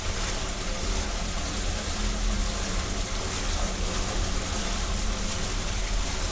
microphones placed down into the small dam